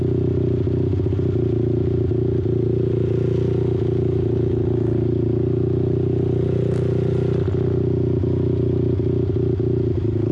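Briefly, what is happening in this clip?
Racing quad's engine running steadily as it is ridden at an easy pace, heard from the rider's helmet camera. Its note dips and picks up slightly a few times.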